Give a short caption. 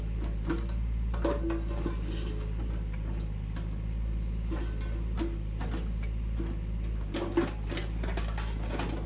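Kubota mini excavator's diesel engine running steadily while its bucket crushes a ceramic toilet bowl.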